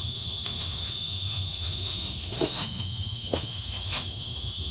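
Tropical forest insect chorus: several steady, high-pitched buzzing tones layered over one another. A few short crackles of footsteps through leaf litter and undergrowth come about two and a half, three and a half and four seconds in.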